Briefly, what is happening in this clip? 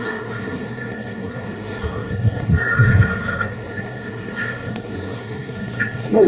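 Sheep and lambs bleating at a hay pile.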